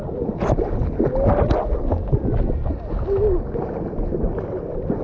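Swimming-pool water sloshing and churning around a GoPro in the water, heard dull and muffled with little treble, with knocks and a couple of short muffled children's cries.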